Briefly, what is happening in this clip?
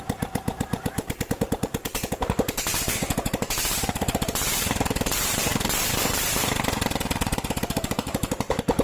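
Kawasaki FE350D single-cylinder four-stroke petrol engine running with an even firing beat, healthy and strong.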